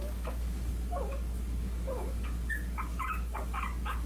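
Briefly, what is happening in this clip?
Newborn Havanese puppies, about two weeks old, squeaking and whimpering faintly in short high cries scattered throughout, some sliding down in pitch. A steady low hum runs underneath.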